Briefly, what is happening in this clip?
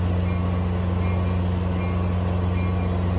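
MTA Metro-North F40PH diesel locomotive standing still with its engine running at a steady speed, a loud, even drone.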